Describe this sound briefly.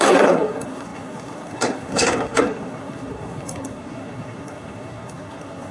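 Steel hitch ball mount being slid into a homemade scrap-steel receiver hitch on a riding mower.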